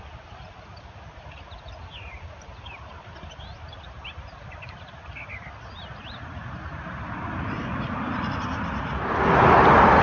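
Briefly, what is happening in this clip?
Outdoor background: a few faint bird chirps over quiet.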